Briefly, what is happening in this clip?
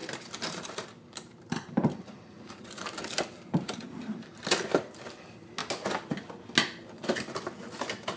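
Hands opening a clear plastic retail box on a wooden table: irregular clicks, taps and crinkles of the stiff plastic packaging.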